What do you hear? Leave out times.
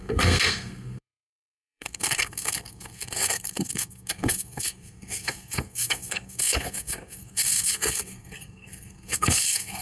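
Hand work on car suspension parts and tools: irregular metallic clinks, knocks, scrapes and rattles with pauses between them.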